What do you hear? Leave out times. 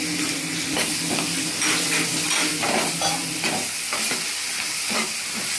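Lightly softened onions, green chillies and freshly added ginger-garlic paste sizzling as they fry in oil in a pan. A slotted spatula stirs and scrapes through them, with frequent sharp knocks against the pan.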